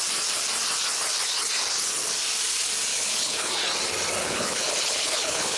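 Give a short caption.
Steady hissing running noise of a model train rolling along its track, picked up by a camera riding on board a wagon.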